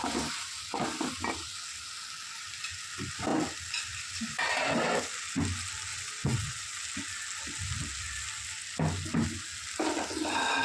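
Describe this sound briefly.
Wooden spatula stirring and scraping fusilli pasta with vegetables around a large metal pan, over a steady sizzle of frying.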